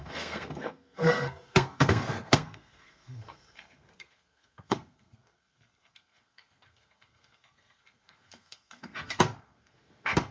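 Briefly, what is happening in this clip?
Sheet-metal cover of a network switch being worked loose and lifted off its chassis by hand, with metal clattering and knocking.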